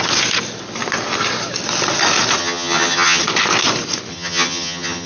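Irregular rustling and crinkling of paper or plastic being handled, with a few sharp clicks, the clearest about half a second in and again about three and a half seconds in.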